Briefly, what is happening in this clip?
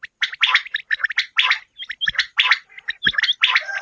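Common quail calling: short, sharp notes repeated in quick clusters.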